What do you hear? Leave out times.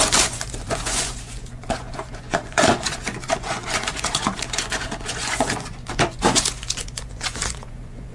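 Trading-card pack wrappers crinkling and tearing open, with cards handled and set down in stacks, in irregular crackles and clicks.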